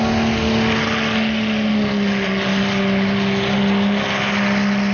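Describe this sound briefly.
Diesel pickup truck's engine running flat out as it pulls a weight-transfer sled.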